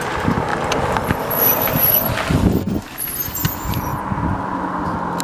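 Nissan 350Z's V6 engine as the car drives up, with wind buffeting the microphone. After a sudden break about two and a half seconds in, an engine runs on at a steady pitch.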